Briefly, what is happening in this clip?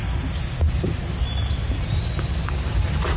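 Steady high-pitched insect buzzing, over low rumbling and scattered clicks of someone walking through grass and undergrowth.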